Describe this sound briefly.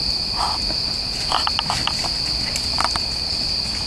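A steady, high-pitched insect chorus, with scattered irregular knocks and thuds from a horse's hooves.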